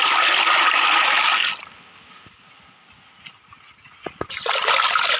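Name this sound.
water splashing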